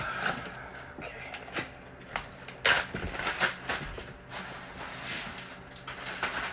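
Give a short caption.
Kitchen handling noises.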